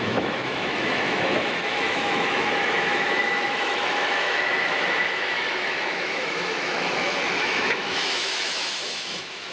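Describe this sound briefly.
Saddle-tank steam locomotive Irwell working close by, with a steady hiss and rumble of steam.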